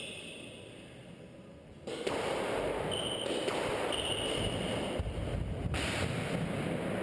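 Squash rally on a wooden court: rackets striking the ball and the ball hitting the walls, with shoes squeaking on the floor. From about one and a half seconds in, a loud steady rushing noise lies under it all.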